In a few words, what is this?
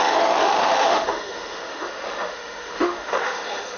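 washing machine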